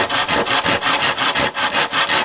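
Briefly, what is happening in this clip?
A saw cutting through wood in long runs of quick, even back-and-forth strokes. It stops briefly several times before starting again.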